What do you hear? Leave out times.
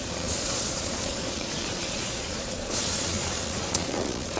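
Bacon strips and onions sizzling as they fry in a grill-mat tray on a gas grill. The sizzle swells and fades as the bacon is turned with tongs.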